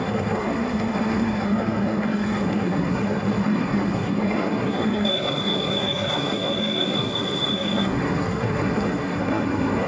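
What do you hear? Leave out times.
Pulling tractor's engine running hard under load.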